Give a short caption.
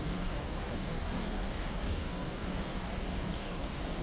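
Steady roar of Upper Mesa Falls, a 114-foot waterfall on the Henrys Fork: a constant rushing noise with a deep, uneven rumble underneath.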